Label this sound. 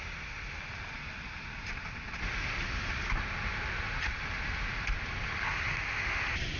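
ice axe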